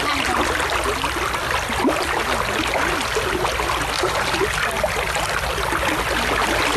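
River water flowing and sloshing around a person wading thigh-deep through it, with a couple of sharp knocks about two and four seconds in.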